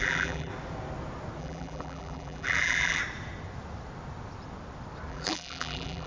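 A crow cawing twice, each call about half a second long and about three seconds apart. About five seconds in comes a single sharp crack, the loudest sound: a Weihrauch HW97K spring-piston air rifle in .177 firing at the crow.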